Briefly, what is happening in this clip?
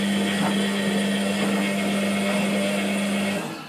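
Hotpoint Aquarius WMF720 washing machine running its wash stage.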